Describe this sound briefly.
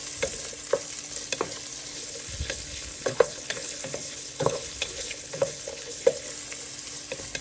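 Diced onion and garlic sizzling in hot oil in a pot while being sautéed toward browning. A wooden spoon stirs them, scraping and knocking against the pot at irregular moments.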